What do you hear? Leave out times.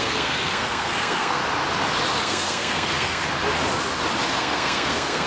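Motorway traffic passing on a wet road.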